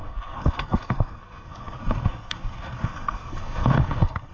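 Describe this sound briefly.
Mountain bike rolling over a rocky trail: tyres crunching over rock and gravel with constant irregular knocks and rattles from the bike as it takes the bumps.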